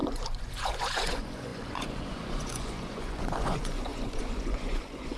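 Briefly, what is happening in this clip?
Water splashing irregularly at the side of a kayak as a smallmouth bass is let go over the side, with low wind rumble on the microphone.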